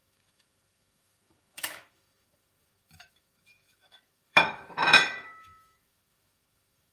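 Ceramic plate being handled on a kitchen counter: a soft knock about two seconds in, a few light ticks, then two sharp clinks about half a second apart that ring on briefly.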